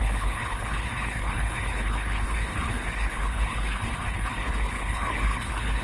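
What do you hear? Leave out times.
Steady vehicle driving noise at road speed: a constant low wind rumble over the microphone mixed with engine and tyre noise, picked up by a camera mounted on the outside of the vehicle.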